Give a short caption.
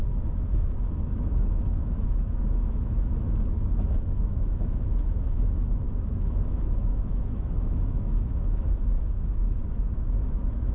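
Volvo 740 GL driving at a steady pace: a constant low rumble of engine and road noise, with no revving or change in pitch.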